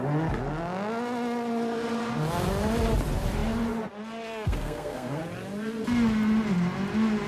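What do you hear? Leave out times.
Rally car engine revving hard and shifting as the car drifts, its pitch climbing and dropping again and again, with tyres skidding.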